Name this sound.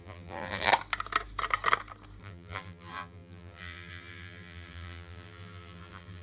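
eyeshadow scraping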